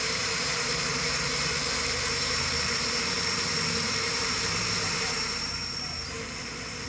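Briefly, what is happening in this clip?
Ryobi 18V cordless drill running under load, drilling pilot holes through the vehicle floor.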